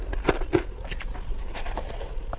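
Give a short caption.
Close-miked crunching and chewing of soft shaved ice coated in matcha powder, a dense run of crisp crackles, mixed with a spoon scraping and scooping ice in a plastic bowl.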